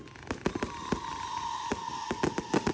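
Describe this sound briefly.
Aerial fireworks going off in a rapid string of sharp bangs and crackles.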